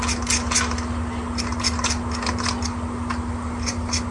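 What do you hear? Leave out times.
Light, quick scratching strokes of a thin metal tool across the painted body of a fishing lure, roughing up the paint so it looks like fine hair. The strokes come in a steady run over a low, steady hum.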